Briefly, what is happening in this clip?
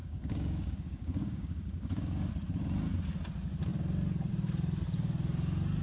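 ATV engines running under load through a muddy rut, with the revs rising and falling several times.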